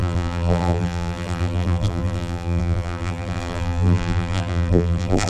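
Steady low rumble of a small fishing boat idling at sea, with wind on the microphone. Near the end comes a quick run of sharp splashes and clacks as the jig and line go back into the water at the hull.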